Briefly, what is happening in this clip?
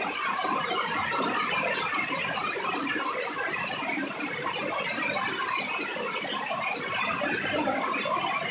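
Steady rain falling on a wet concrete rooftop, an even, unbroken patter.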